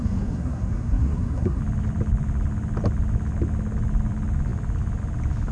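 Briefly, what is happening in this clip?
A steady low hum and rumble.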